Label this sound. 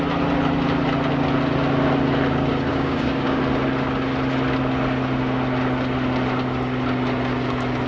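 steam train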